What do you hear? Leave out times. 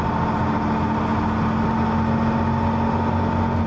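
Leyland Atlantean double-decker bus's rear diesel engine pulling along, heard from the back seat above it, with a steady whine over the engine note.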